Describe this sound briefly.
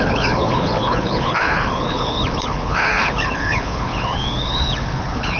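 Loud, harsh bird calls.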